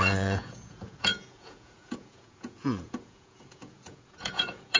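Scattered light metallic clicks and clinks as a removed crankshaft pulley and loose steel parts are handled under a garden tractor, opening with a short hummed voice sound.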